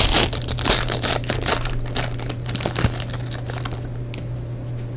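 Foil trading-card pack being torn open and its wrapper crinkled in the hands. The crinkling is loudest in the first two seconds and dies away by about four seconds in.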